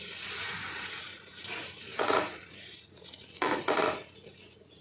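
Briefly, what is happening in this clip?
Steel ladle scraping and swishing over dosa batter on a non-stick tawa as the batter is spread in circles.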